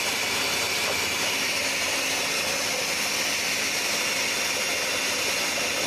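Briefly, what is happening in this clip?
Countertop blender running steadily at high speed, blending a strawberry and Greek yogurt shake.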